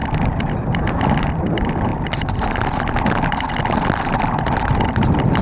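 Bicycle riding over a gravel road: tyres crunching and the bike and its load rattling with many small knocks, over wind rumbling on the microphone.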